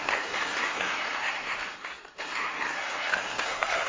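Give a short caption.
Applause: many hands clapping at once.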